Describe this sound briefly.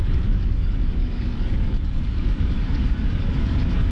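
Farm machinery diesel engines running at a maize harvest.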